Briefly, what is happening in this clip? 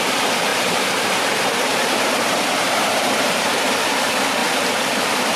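Forest stream, water rushing steadily with an even, unbroken sound.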